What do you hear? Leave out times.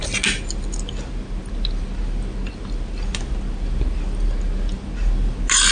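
Metal spoon on a plate of rice.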